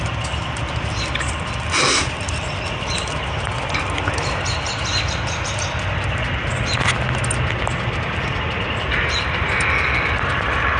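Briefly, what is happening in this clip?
Burning charcoal in a grill ticking and crackling softly, with scattered sharp clicks and pops.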